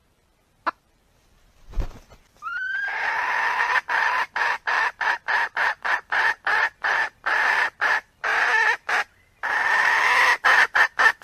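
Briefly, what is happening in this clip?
Recorded wild-fowl call played in a loop as a hunting lure for wild cocks.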